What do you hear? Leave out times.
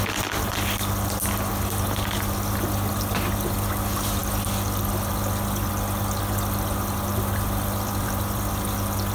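Aquarium filter running, with water trickling back into the fish tank over a steady low hum.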